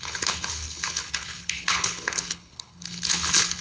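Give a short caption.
Packaging crinkling and rustling in irregular crackles as a ring lamp and its parts are unpacked.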